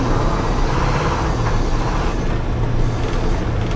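School bus driving on a gravel road, heard from inside the cab: the engine runs steadily with a low drone, mixed with tyre and road noise.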